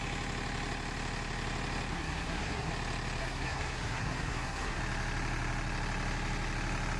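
Farmtrac 45 tractor's three-cylinder diesel engine running steadily under load, driving a rotavator through the soil.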